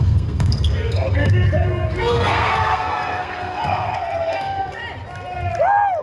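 Basketball bouncing on an indoor court as players dribble and run, with sneakers squeaking on the floor and players shouting; a sharp squeak near the end is the loudest sound.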